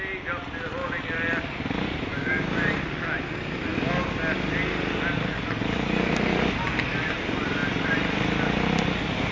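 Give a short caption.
Yamaha YZ450F's single-cylinder four-stroke engine, heard from a camera mounted on the bike.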